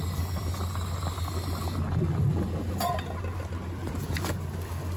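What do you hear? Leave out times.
Water boiling hard with prawns in a camping pot on a portable gas stove, under a steady low hum.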